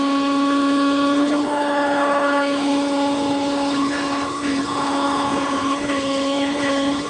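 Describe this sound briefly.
X-Carve CNC router's spindle, a DeWalt 611 trim router, cutting plywood with a steady high whine.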